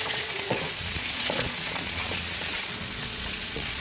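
Bell pepper strips and sliced onion sizzling in hot oil in a wok, stir-fried with a wooden spatula that scrapes and taps against the pan every second or so.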